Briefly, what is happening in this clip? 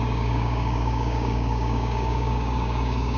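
Heavy diesel engine running steadily at low revs.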